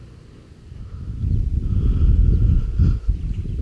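Wind buffeting the camera microphone: a low rumble that builds from about a second in.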